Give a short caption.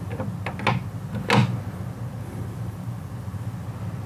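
A few sharp clicks as a metal handle is fitted to an aluminum sliding glass door panel.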